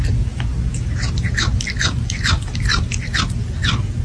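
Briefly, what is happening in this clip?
Cat licking and nibbling at its own paw while grooming.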